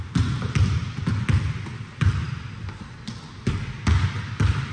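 Basketballs bouncing on a hardwood gym court: a run of irregular thuds, several a second, with more than one ball going at once.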